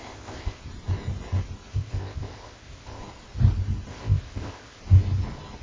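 Irregular dull low thumps of hands knocking against a desk while rolling a stainless steel mesh wick between the fingers, about two or three a second, with two louder knocks nearly three and a half seconds in and again about a second and a half later.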